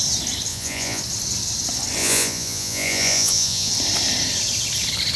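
Insects chirring steadily at a high pitch, with a brief soft rustle about two seconds in and a faint click a little later.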